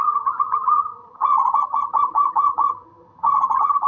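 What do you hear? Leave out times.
Zebra dove (perkutut) cooing.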